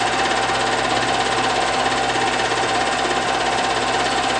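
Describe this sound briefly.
Film projector running with a steady mechanical whir as old home-movie reels are played back.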